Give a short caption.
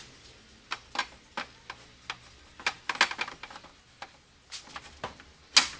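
Scattered clicks and light clatter of small hard objects being handled at a workbench.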